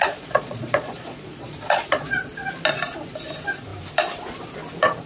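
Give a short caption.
Chickens clucking.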